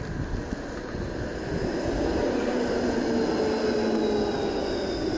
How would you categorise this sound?
Soundscapes > Urban